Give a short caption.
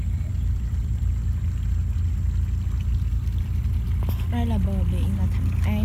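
Wind buffeting the microphone on an open shore.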